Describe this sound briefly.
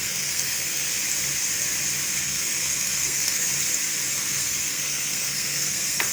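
Sliced onions sizzling steadily in hot oil in a frying pan, just starting to brown, stirred with a spatula that gives a couple of faint clicks against the pan.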